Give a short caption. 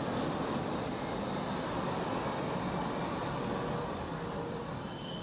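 Modern low-floor TMK 2200 street tram running past close by on in-street rails, a steady rumble of wheels on track.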